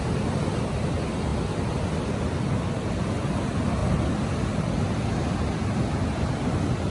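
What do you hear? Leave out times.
Whitewater rapids of the Merced River rushing steadily, a dense even noise with no breaks.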